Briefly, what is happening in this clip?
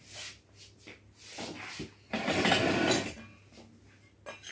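Metal spoon scraping and knocking against a steel strainer while pressing freshly churned butter through its mesh: a run of short scrapes.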